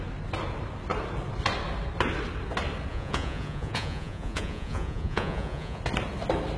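Footsteps climbing a stairwell, steady at about two steps a second.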